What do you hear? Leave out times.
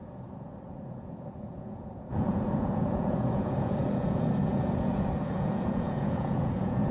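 Volkswagen Passat estate driving.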